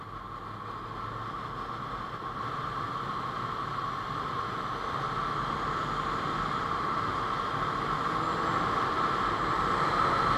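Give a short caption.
Honda CBR600F4i inline-four engine running under way, mixed with wind rush on a helmet-mounted microphone.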